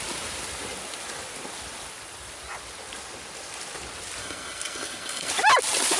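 Shallow sea surf washing and splashing as dogs run through it, with wind on the microphone. Near the end come two loud, short, high-pitched squeaks about half a second apart.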